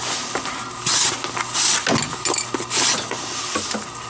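Leather lace being pulled through the web of a Kubota Slugger infielder's glove: three short swishes, about one, two and three seconds in, with sharp clicks from handling the leather.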